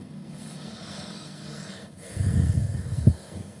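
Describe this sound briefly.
Small handling sounds of craft work with glue and doll-wig curls.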